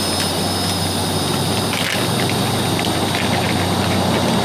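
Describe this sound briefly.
Plastic soft-bait packet being handled and opened by hand, giving a few short crinkles.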